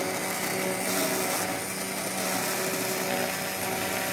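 Electric hand blender running steadily in a bowl, beating egg whites with a pinch of salt.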